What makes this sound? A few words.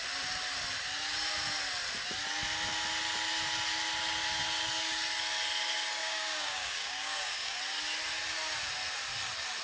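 angle grinder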